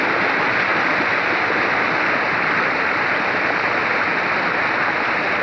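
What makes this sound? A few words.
rushing noise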